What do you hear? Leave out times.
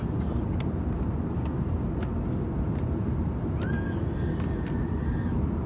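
Steady low roar inside an Airbus A320-214's cabin in flight, the CFM56 engines and airflow heard from a passenger seat during the climb. A few faint clicks from the seat-pocket safety card and tray being handled sound over it.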